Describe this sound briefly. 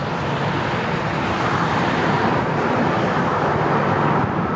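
Jet airliner engines rumbling as a plane passes, with wind on the microphone.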